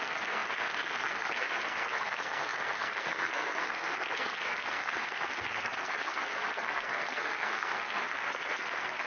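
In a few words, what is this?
applause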